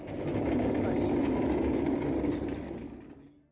Sound effects > Objects / House appliances
A wheelie bin rolling by. Recorded at Lowe's.